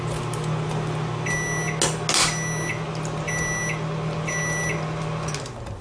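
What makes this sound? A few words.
microwave oven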